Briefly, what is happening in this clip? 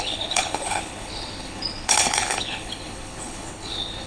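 Dry flour mixture tipped into a fine stainless-steel mesh sieve over a glass bowl: a few light knocks of bowl and sieve rims.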